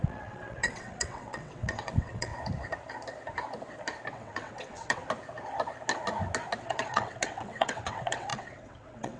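A person eating rice by hand close to the microphone: chewing and wet mouth clicks, with many short, irregular ticks and small knocks.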